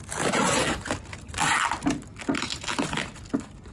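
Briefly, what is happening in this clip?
Plastic wrapping being torn and pulled off a cooler.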